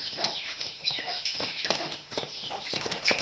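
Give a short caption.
Puppies eating rice: a continuous run of irregular wet chewing, smacking and lapping clicks as they pick grains off a plastic mat and styrofoam trays.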